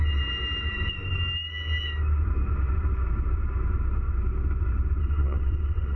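Cabin sound of a Mitsubishi Lancer Evolution VI rally car under way: a deep, steady drone and road rumble. A high whine is heard over it and fades out about one and a half seconds in.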